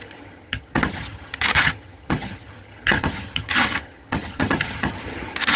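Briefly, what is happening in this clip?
Fireworks display.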